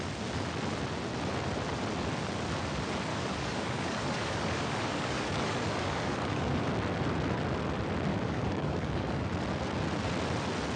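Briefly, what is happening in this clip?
Steady loud rush of wind and engine noise from an open-cockpit biplane in flight, picked up by a microphone mounted outside on the wing.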